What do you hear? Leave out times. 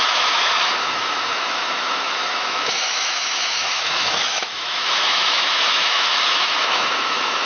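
CNC plasma cutter's torch hissing loudly as the arc and gas jet cut steel sheet. The hiss comes in louder and quieter stretches, with brief dips where a cut ends and the next begins.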